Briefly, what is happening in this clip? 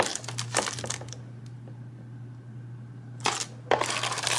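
Cellophane wrapping on boxed eyelash extension trays crinkling as the packs are picked up and handled.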